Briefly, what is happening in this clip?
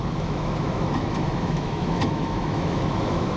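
Steady rush of airflow over the canopy of a Schleicher K8 glider in flight, heard from inside the cockpit.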